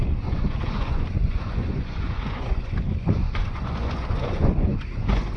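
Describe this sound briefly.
Mountain bike riding fast down a dirt trail: steady wind buffeting the microphone over tyre noise, with the bike clattering on bumps many times throughout.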